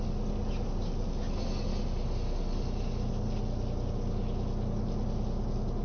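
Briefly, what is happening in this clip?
Boat engine running steadily, a low drone with an even pitch.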